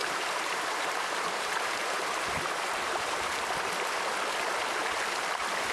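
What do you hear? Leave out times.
Steady rushing of flowing water, an even unbroken hiss with no pauses.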